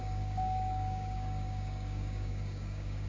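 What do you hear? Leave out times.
Cadillac XT5's 3.6-litre V6 idling, freshly started with the push button: a steady low hum heard from inside the cabin.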